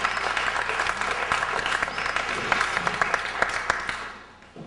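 Theatre audience applauding, the clapping dying away about four seconds in.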